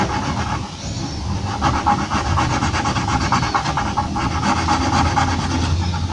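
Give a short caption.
Graphite pencil scratching on drawing paper in rapid short hatching strokes, shading fur.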